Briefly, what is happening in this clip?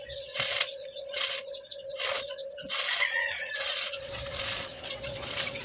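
Stick (arc) welding on a steel can.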